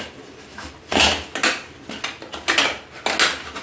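Chrome sink trap and drain pipe fittings clicking and knocking as they are pushed together and adjusted by hand: several short, sharp taps starting about a second in.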